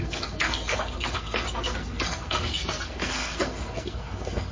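Labrador lapping water from a plastic water dispenser bowl: a string of quick, wet, irregular laps, about three a second.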